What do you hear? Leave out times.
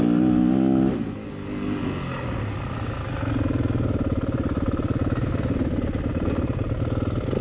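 Yamaha WR-F four-stroke enduro motorcycle being ridden.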